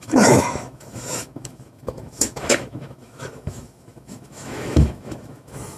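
Handling noise from a phone held close to the body: rubbing and rustling against clothing, with several sharp knocks, one about two and a half seconds in and another about five seconds in.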